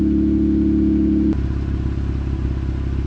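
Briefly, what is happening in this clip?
2018 Jeep Wrangler JL engine heard through a freshly installed aFe Power Rock Basher 3-inch 409 stainless steel cat-back exhaust, not yet broken in. It idles steadily when warmed up.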